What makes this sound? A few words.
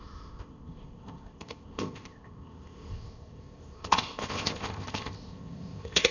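running water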